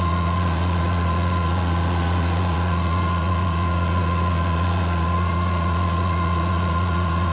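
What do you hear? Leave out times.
Oliver 77 tractor's six-cylinder engine running steadily under load as it pulls a plow through the ground, with a steady high whine above the deep engine note.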